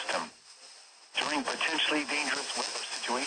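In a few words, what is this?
radio broadcast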